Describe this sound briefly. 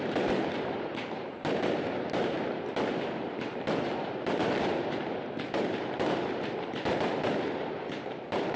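Aerial fireworks bursting overhead in quick succession.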